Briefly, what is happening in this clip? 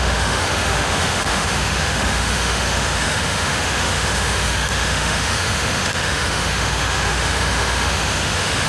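Steady low rumble with a faint hiss, even throughout and with no distinct events, like outdoor motor noise.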